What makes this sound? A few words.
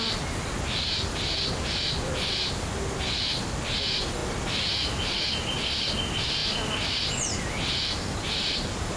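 birds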